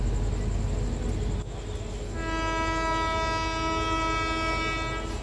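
Electric locomotive horn of the accelerating Netaji Express (formerly Kalka Mail), sounding one long steady blast of about three seconds starting about two seconds in. Under it runs a steady low rumble of the approaching train.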